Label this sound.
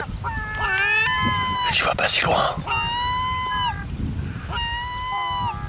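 gull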